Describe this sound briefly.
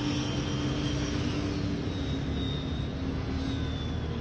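Steady mechanical drone like an engine.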